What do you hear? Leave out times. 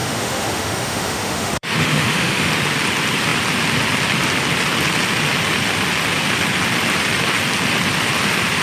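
Steady rushing of a flooded, muddy river running in spate.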